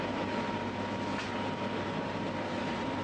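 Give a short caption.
Bakery dough-kneading machine running steadily as its hook arm turns barley flour and water into dough.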